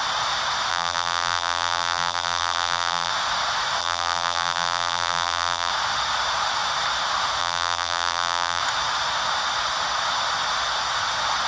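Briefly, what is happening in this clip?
Steady static hiss from a camcorder playing back videotape through its small built-in speaker.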